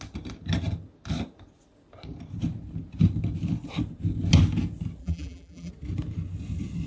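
Plastic slotted spoon scraping and clicking against hard-boiled eggs in a plastic microwave egg boiler as the eggs are scooped out, with one sharp knock about four and a half seconds in.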